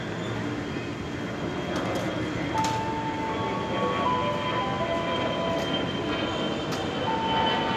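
JR 205 series electric commuter train running at a station platform, a steady rumble. Over it, a string of held tones steps up and down in pitch.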